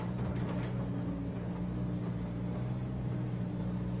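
Kobelco SK200 hydraulic excavator's diesel engine running steadily under load as the boom lifts and swings a loaded bucket of soil out of the canal. A few short clatters in the first second.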